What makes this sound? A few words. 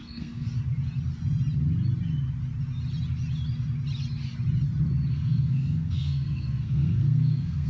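outdoor ambience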